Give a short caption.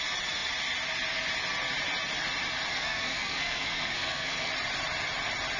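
Sawmill saw running steadily as it cuts boards from a red meranti log, a continuous machine noise with no breaks.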